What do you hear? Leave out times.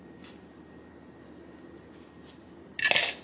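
A fork scooping avocado spread from a bowl and spreading it on sweet potato toast: a few faint clicks.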